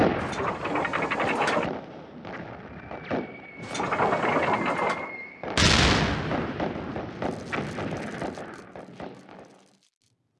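Two bursts of rapid machine-gun fire, each a couple of seconds long, then a heavy boom about six seconds in that dies away over several seconds.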